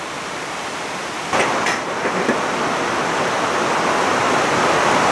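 Large metal drum fan running, a steady rush of air noise. A few light knocks about one and a half to two and a half seconds in, where the noise gets louder.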